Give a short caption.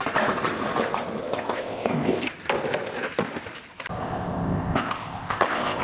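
Skateboard wheels rolling over rough concrete, with sharp clacks from the board popping and landing. The sound cuts off and starts again a few times between separate runs.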